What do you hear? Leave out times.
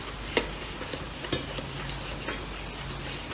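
Close-up eating sounds of pork adobo eaten by hand: soft chewing and small mouth clicks, with fingers picking food off a plate.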